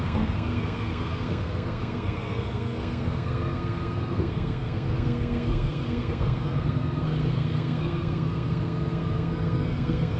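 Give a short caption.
Volvo 235EL crawler excavator's diesel engine running under load as the boom and bucket dig in clay.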